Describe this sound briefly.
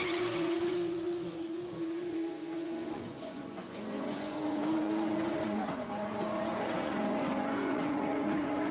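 Drag-race car engines.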